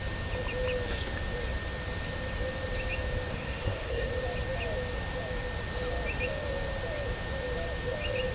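A dove cooing in a long, wavering run of low notes, with small birds giving brief double chirps every second or two, over a steady low rumble.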